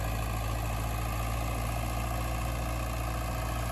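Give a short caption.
Belarus MTZ-82 tractor's four-cylinder diesel engine running while the tractor pulls a rotary tiller through soil.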